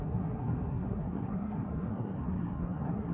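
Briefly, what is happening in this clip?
Steady cabin noise of an Airbus A330-300 airliner in cruise: an even rush of engine and airflow noise heard at a window seat, heaviest in the low range.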